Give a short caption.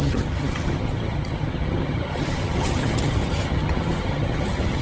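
Ford Bronco engine running at low revs as it crawls an off-road trail, a steady low rumble with a couple of faint knocks.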